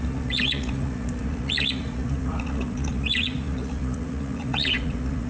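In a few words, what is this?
budgerigar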